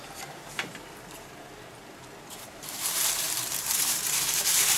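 A couple of light plastic clicks, then from about three seconds in a loud crinkling rustle of tissue-paper nesting being moved inside a plastic hamster pod.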